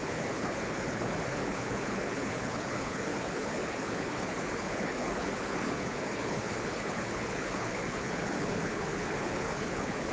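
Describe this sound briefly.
River floodwater rushing through a flooded cave temple: a loud, steady wash of flowing water. The river is in spate after a cloudburst upstream.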